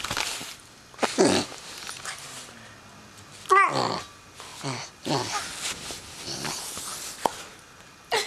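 Greater Swiss Mountain Dog puppy making play noises: a handful of short growly calls that slide down in pitch, with bedding rustling between them.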